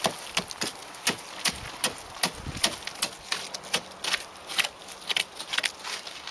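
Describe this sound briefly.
Pond ice being struck over and over with a gloved fist to break a hole through it and test its thickness.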